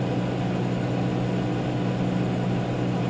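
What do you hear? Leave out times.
A steady low hum with a light hiss behind it, unchanging throughout: machine or fan room tone with no distinct events.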